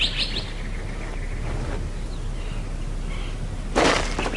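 Harris's hawk moving on the ground among prickly pear: a brief rustle of wings about four seconds in, with a few short high chirps near the start and just after the rustle, over faint outdoor background.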